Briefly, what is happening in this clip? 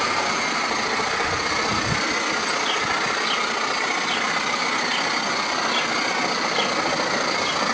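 Coal-fired model steam locomotive running on garden railway track.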